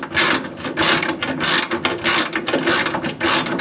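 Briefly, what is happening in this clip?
Ratchet wrench clicking in long rapid runs as a bolt is turned.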